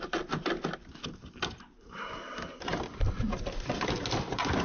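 A socket ratchet clicks in quick runs as the 8 mm bolts holding the Gold Wing GL1500's front grill are loosened. This is followed by rustling and knocking as the grill is worked free by hand.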